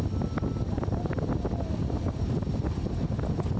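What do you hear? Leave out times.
Excavator running under load while compacting trench backfill with a wheel attachment, heard from inside the cab: a steady, dense low rumble with scattered small knocks and rattles.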